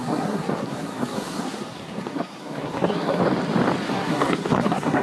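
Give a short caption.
Wind rushing over the microphone of a phone mounted on a moving bicycle, with road noise and a few louder swells.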